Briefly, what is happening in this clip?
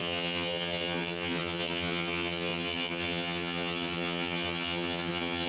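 Artificial rice extruder production line machinery running: a loud, steady machine noise with a strong hiss.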